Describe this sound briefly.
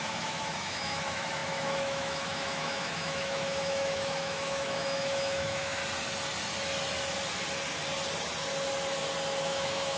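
Prolux X8 Elite backpack vacuum cleaner running continuously: a steady rushing of air with a constant motor whine.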